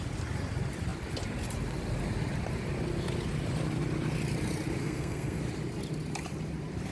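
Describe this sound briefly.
Steady low rumble of passing road traffic.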